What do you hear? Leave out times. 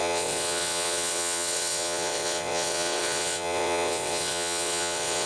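Homemade wood lathe running, its electric motor and belt drive turning the spindle, while a small hand turning tool scrapes and cuts the spinning wooden workpiece.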